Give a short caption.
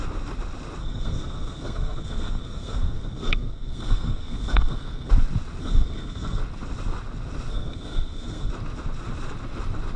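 Wind buffeting the microphone and water rushing beneath a kneeboard towed across a boat's wake, with a few sharp knocks as the board hits the chop.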